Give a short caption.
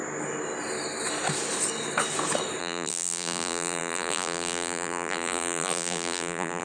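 A bird chirping a quick run of about seven notes.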